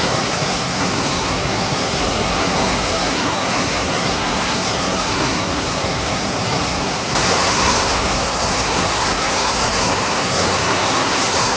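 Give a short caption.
Steady rush of wind and choppy water heard from a moving boat, with a low steady engine hum underneath.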